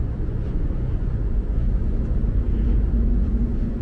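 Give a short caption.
City street traffic.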